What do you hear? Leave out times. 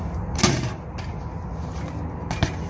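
BMX bike riding on concrete: a low steady rumble with about five sharp clunks and clacks from landings and the bike striking ledges.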